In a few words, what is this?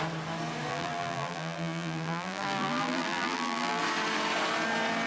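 race cars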